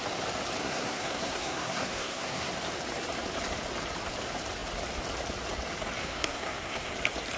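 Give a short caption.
Steady rain falling on garden trees and shrubs, an even hiss. A few low rumbles come through it.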